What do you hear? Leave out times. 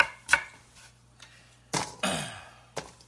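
Knife chopping a raw sweet potato into chunks on a cutting board: irregular sharp knocks of the blade hitting the board, about eight of them.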